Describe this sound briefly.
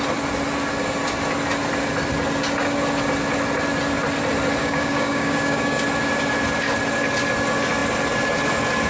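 HEN RBM-S tractor-mounted stone crusher working, its rotor running steadily as it crushes coarse gravel of a track surface, together with the tractor's engine under load. A few sharp clicks of stones being struck stand out now and then.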